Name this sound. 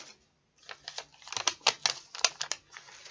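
paper money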